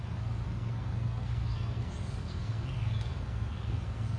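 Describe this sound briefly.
Small birds chirping on and off over a steady low hum, with a few faint clicks.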